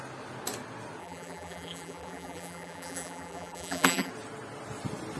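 Metal parts clinking at a lathe as a machined clutch part is taken out of the chuck: a light click about half a second in, then one loud metallic clink about three and a half seconds in, over a steady low hum.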